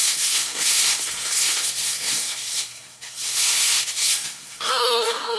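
Tissue paper and packing material in a cardboard box rustling as a wig on a foam head is lifted out: uneven, scratchy rustles with a brief lull about two and a half seconds in. Near the end a short held tone lasts about a second.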